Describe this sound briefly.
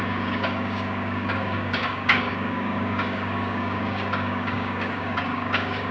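A grouting tool tapping and clicking against glazed ceramic wall tiles as grout is worked into the joints: irregular light clicks over a steady hum.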